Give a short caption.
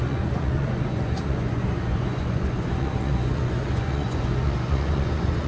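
Steady low hum of a stationary tram standing at the stop, over faint street background with a few light clicks.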